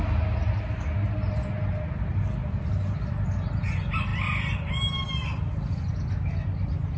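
A bird calling about three and a half to four and a half seconds in, a short call with a rise-and-fall pitch, over a steady low rumble.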